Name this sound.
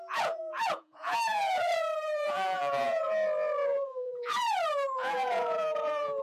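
human voices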